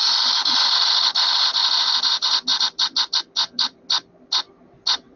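On-screen spinning prize wheel ticking. It starts as a fast run of clicks that blur together, then slows into separate ticks spaced further and further apart as the wheel comes to rest on a category.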